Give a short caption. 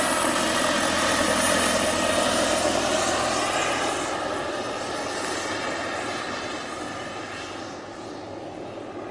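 Turbine-powered scale model H120 Colibri helicopter in flight: a steady high turbine whine over the rotor noise.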